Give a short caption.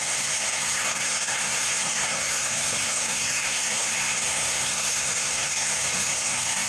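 Cubed potatoes sizzling steadily in hot mustard oil in a pan, with a wooden spatula stirring and scraping them now and then.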